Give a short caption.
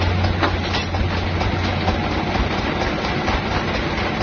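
Band sawmill machinery running with a steady rattle and scattered clicks and knocks.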